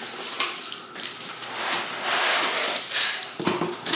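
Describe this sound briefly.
Cardboard box flaps and soft foam packing blocks rubbing, scraping and knocking as the foam-packed mini CNC machine is pulled out of its box.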